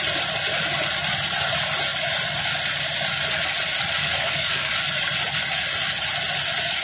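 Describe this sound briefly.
Combine harvester running steadily as it unloads rice grain through its auger: a loud, even machine drone with a steady hiss.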